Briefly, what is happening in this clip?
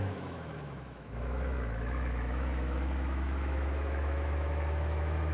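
Rat truck's diesel engine, running on burnt motor oil, pulling down the road with the engine pitch climbing through the gears.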